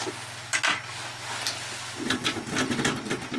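Small clicks and a sharp tick about half a second in over a low steady hum; from about halfway the hum gives way to low rustling handling noise with scattered clicks.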